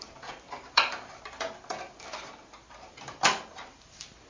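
SAS cable connectors being handled and pushed into the server's drive backplane: a few light plastic clicks and cable rustles, the sharpest about three and a half seconds in.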